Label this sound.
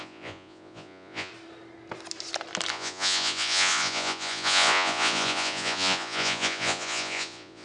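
foil wrapper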